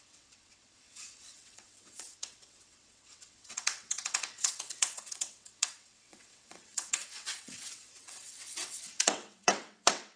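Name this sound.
wooden mallet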